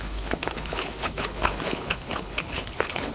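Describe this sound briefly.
Close-miked crunching and chewing of crispy battered spicy fried chicken.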